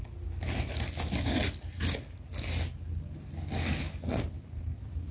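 Woven plastic sack rustling and crinkling as it is shaken out over a bowl of flour and folded away, in several short bursts.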